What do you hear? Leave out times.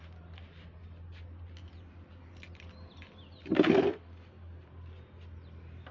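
Metal clicks and knocks from a steel door's sliding bolt latch and padlock being handled.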